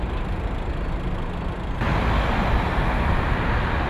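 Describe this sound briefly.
City street traffic: cars driving through an intersection, a steady wash of road noise.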